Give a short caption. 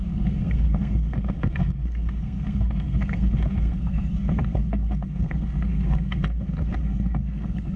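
Microlight trike's engine and pusher propeller running loud and steady close to the microphone while the trike taxis.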